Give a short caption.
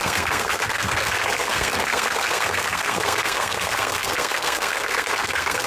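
Crowd applauding steadily: a dense, even patter of many hands clapping.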